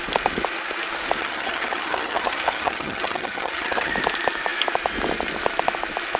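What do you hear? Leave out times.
A bicycle rolling fast along a paved road, heard from a handlebar-mounted camera.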